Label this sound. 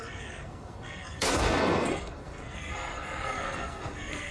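gunshot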